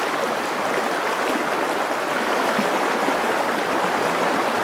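Fast, shallow river rushing over a stony riffle: a steady, even rush of water.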